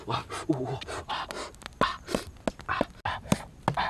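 A wooden stick scraping and raking through ash and charcoal embers. About two seconds in, a quick series of sharp wooden knocks starts, about four a second, as a wooden stake is driven into the ground of the fire pit.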